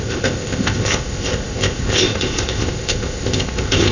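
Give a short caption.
Light, scattered metal clicks and ticks of a hex key being fitted to a bolt head on an aluminum plate before the bolt is tightened.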